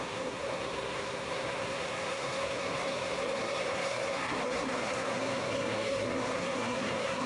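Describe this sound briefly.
Felling crane's engine and hydraulic drive running under load while the boom with the DOLL Tree Trimmer head is moved, a steady whine that steps up and down in pitch several times.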